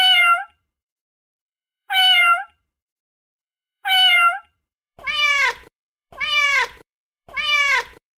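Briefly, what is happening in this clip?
Recorded domestic cat meows played one clip after another from a cat-sounds app.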